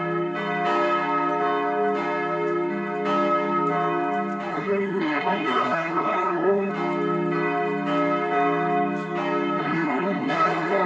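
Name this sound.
church bell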